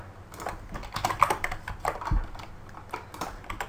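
Computer keyboard keystrokes: an irregular run of clicks as a line of code is pasted into place again and again.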